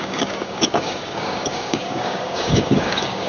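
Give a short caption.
Scattered small clicks and taps of wires and cable being handled during a rewiring job.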